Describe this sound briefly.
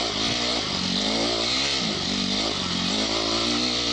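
Motocross bike engine being raced, its pitch climbing and dropping over and over as the rider opens and closes the throttle and shifts.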